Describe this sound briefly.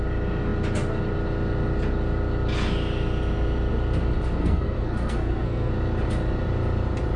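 Chiba Urban Monorail 1000 Series train standing at a platform, its equipment giving a steady hum.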